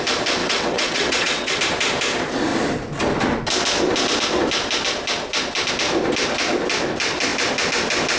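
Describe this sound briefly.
1926 Remington No. 12 manual typewriter being typed on: fast runs of sharp keystroke clacks as the typebars strike the platen, with a few short breaks.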